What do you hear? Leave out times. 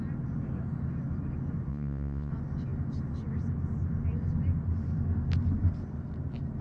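Car engine and road noise heard inside the moving car, a steady low drone.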